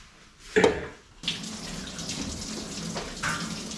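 A brief knock about a second in, then a gas stove burner catches about one and a half seconds in and hisses steadily under the pot of butter as it is set to heat for ghee.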